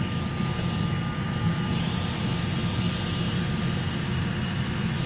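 Hot air rework station blowing steadily while a replacement MOSFET is soldered onto a graphics card board: an even rush of air with a faint steady high tone.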